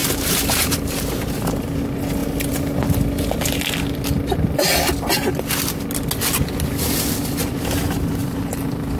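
Paper burger wrapper and paper bag rustling and crinkling as a burger is handled, in short irregular bursts. The loudest crinkle comes about halfway through, over a steady low hum.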